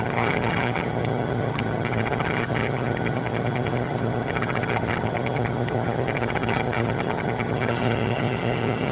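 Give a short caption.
A steady low mechanical hum, with a few faint clicks and taps here and there.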